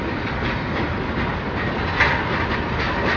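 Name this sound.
freight train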